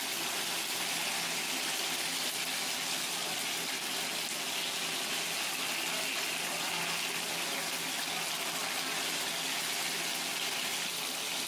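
Grouper fillet frying in hot oil in a nonstick pan: steady, even sizzling, with a faint low hum underneath.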